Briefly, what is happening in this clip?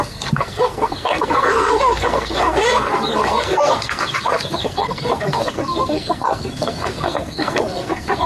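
A flock of chickens clucking continuously while feeding, with many sharp pecking clicks.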